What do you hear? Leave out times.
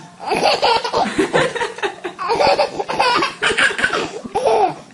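A baby laughing in several bouts with short pauses between them.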